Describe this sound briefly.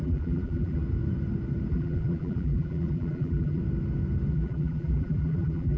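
Steady cabin noise of a jet airliner on the ground with its engines idling: an even low rumble with a couple of steady hums and a thin, high whine, unchanging in loudness.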